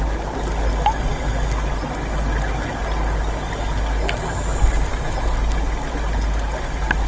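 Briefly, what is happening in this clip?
Underwater ambient noise heard through a camera housing: a steady low rumble and hiss with an even low pulsing and a few faint clicks.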